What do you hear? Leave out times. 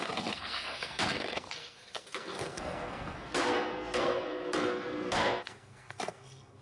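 Skateboard on concrete.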